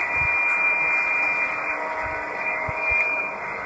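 Steady, radio-like static hiss with faint steady tones running through it, and a few soft low thumps.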